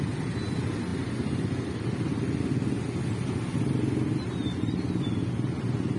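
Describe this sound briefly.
A dense mass of small motorcycles and scooters running and creeping forward together, their engines blending into one steady, unbroken drone.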